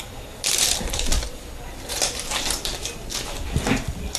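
Clicks, scrapes and rustling of cylindrical lithium-ion cells being pushed into a plastic four-cell battery holder, with a louder scrape a little over half a second in.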